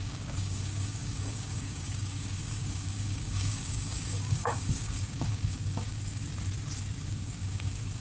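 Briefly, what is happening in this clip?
Chopped onion and ginger frying in hot oil in a frying pan.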